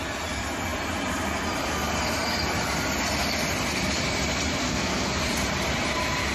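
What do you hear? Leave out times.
London Underground S8 Stock train on the Metropolitan line running along the platform.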